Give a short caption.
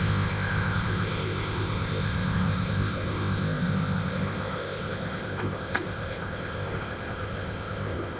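John Deere 490E crawler excavator's diesel engine running steadily while the boom and bucket are worked.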